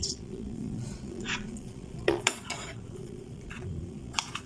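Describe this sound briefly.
Metal spoon stirring a watery clear-slime mixture in a glass bowl: irregular wet clicks, drips and squelches.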